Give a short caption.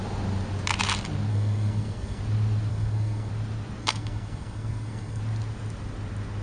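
Handling noise from a hand working right beside the microphone, shaking Reese's Pieces out of a small plastic bag onto the grass.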